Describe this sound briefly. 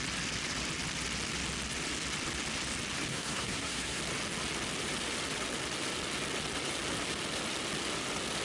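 Steady rush of wind over an action camera mounted outside a BMW 1M at track speed, with the car's twin-turbo straight-six engine and tyre noise running low underneath.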